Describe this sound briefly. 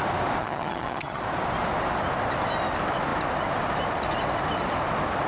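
Steady drone of city and expressway traffic.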